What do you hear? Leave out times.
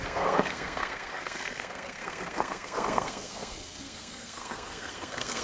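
Wind rushing over an action camera's microphone on a mountain bike descending a dirt and gravel trail, mixed with the tyres' rolling rumble and rattling knocks from the bike over rough ground.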